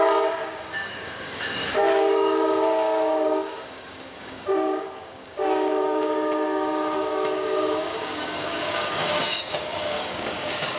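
Locomotive air horn sounding a chord of several notes in the grade-crossing signal. The end of one long blast is followed by a second long blast, a short toot and a final long blast, warning of a train nearing a road crossing. The train's rolling noise then rises as it passes.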